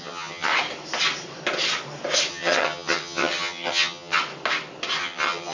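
Spatula scraping batter out of a plastic mixing bowl, a quick series of short scraping strokes, about two a second.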